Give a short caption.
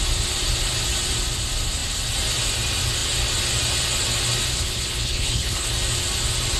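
Aerosol spray can hissing in one continuous, even spray with no pauses, over a low rumble.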